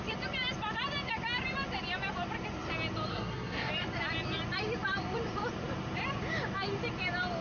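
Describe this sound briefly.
A woman talking over the steady running of a tractor engine, heard from inside the cab.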